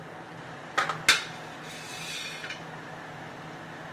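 Two sharp clinks of tableware about a third of a second apart, followed by a short scrape, over a steady low background hum.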